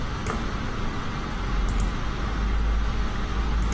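A handful of light computer-mouse clicks, some in quick pairs, over a faint steady hiss.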